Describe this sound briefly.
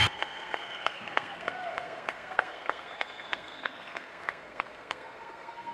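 Crowd applauding.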